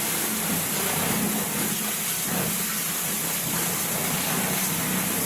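Water from a kitchen faucet sprayer spraying steadily inside an upturned plastic storage tub onto a bowl: an even hiss.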